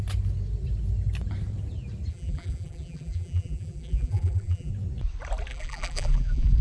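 Wind buffeting the microphone as a fluctuating low rumble, with a few faint bird chirps; the wind rumble swells louder near the end.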